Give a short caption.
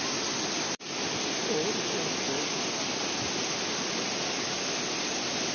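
Waterfall close by: water pouring down a rock face into a pool, a loud, steady rush.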